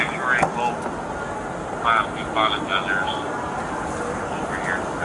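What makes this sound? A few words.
voices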